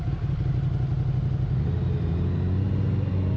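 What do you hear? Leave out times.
Honda Gold Wing's flat-six engine running steadily at low speed.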